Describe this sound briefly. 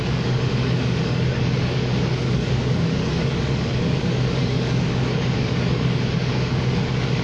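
New Flyer XD40 diesel transit bus idling while stopped, heard from inside the passenger cabin: a steady low engine hum that does not change.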